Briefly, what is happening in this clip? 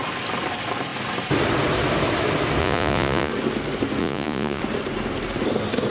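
Wet grinder's stone roller turning in its steel drum, grinding soaked urad dal with water into batter: a steady, gritty churning noise that shifts abruptly in tone a few times.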